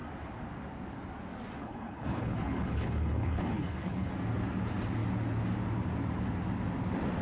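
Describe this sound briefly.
Heavy diesel machinery running.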